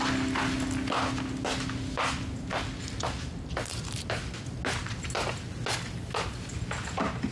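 A series of light, irregular clicks and taps, about two a second, heard faintly in a quiet room.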